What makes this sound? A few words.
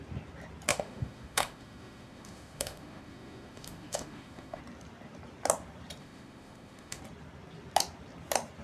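slime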